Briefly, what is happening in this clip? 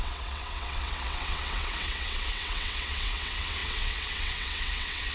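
Racing kart's engine running hard as the kart laps, heard onboard under a heavy low rumble of wind on the microphone. The engine's pitch dips and climbs again several times as the kart brakes and accelerates through corners.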